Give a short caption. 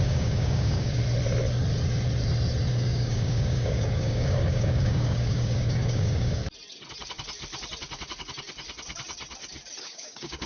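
Metal lathe running with a steady low hum while a twist drill in the tailstock chuck bores into a spinning metal bar.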